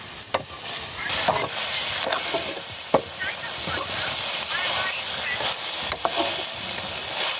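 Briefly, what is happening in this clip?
Food frying and sizzling in a steel karahi over a wood fire, with a metal ladle scraping and clacking against the pan as it is stirred.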